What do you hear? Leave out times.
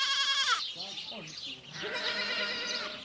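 Young goats bleating.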